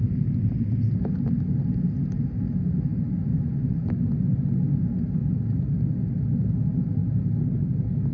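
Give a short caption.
Steady low rumble of an Airbus A380's Rolls-Royce Trent 900 engines and rushing air, heard inside the passenger cabin during the climb after takeoff.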